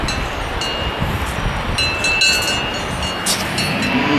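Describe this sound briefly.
Cowbells on grazing cows clanking and ringing on and off.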